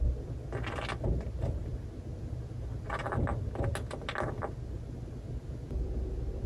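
Green-cheeked conure moving against the camera in its cage, making two bursts of scratchy clicking and rattling, about a second in and again about three seconds in.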